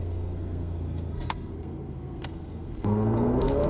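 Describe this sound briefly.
A Mini hatchback's engine heard from inside the cabin, with a few clicks as the gear selector is moved. The engine runs low and steady.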